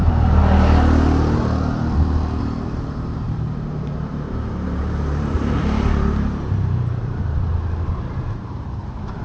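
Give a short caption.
Road traffic: vehicles passing one after another, about five passes that swell and fade over a steady low engine rumble.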